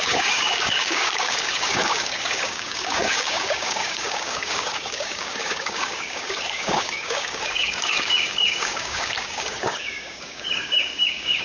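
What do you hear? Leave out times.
A dog splashing into a pond and swimming, with water sloshing and sharp splashes throughout.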